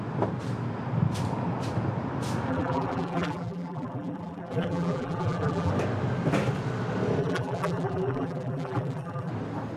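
Street traffic ambience with a steady low rumble, broken by a series of sharp knocks and clatter as a food truck's panels and gear are opened up and set out.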